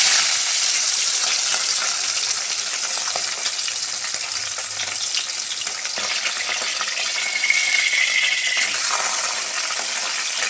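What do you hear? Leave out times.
Pomfret frying in hot oil in a kadai.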